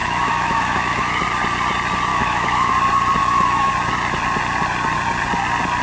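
Arena audience applauding, a dense steady patter of claps, with a steady held tone sounding over it.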